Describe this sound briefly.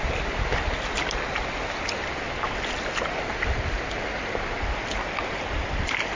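Water splashing and sloshing in irregular strokes as someone wades across a cold, shallow river, over the steady rush of the current.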